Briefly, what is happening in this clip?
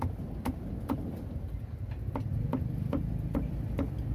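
Cleaver chopping roasted meat on a wooden chopping block.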